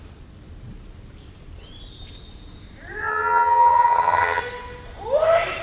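Kendo kiai: a long held shout starts about two and a half seconds in and lasts nearly two seconds, followed near the end by a shorter shout that rises in pitch.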